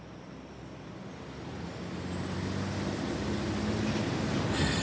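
Aircraft engines of a military transport plane running and growing steadily louder, with a faint high whine rising in pitch as they spool up.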